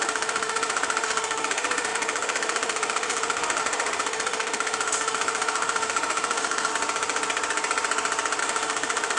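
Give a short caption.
Film projector running, a steady fast mechanical clatter with a constant whine.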